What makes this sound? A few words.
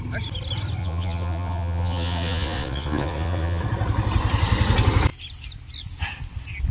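motor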